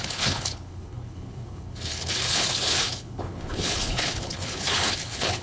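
Plastic trash bag crinkling and rustling in irregular bursts as hands work it into the liner of a stainless steel step trash can, with one light knock near the end.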